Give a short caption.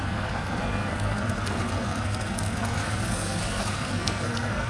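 Beaten egg sizzling steadily in a hot non-stick frying pan, a continuous crackling hiss with a steady low hum beneath it.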